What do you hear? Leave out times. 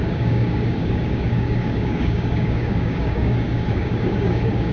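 Steady low rumble of a running vehicle.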